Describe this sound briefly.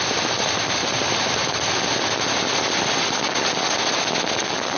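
Heavy rain falling steadily, a dense even patter of drops on leaves and wet ground.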